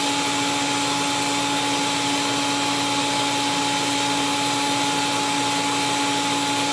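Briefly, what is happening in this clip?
Scattered clicks and knocks of gear being handled.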